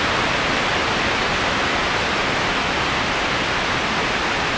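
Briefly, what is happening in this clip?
Waterfall: a steady, even rush of falling water, more hiss than rumble.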